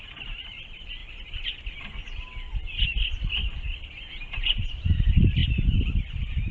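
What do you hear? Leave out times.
Small birds chirping and calling over and over throughout.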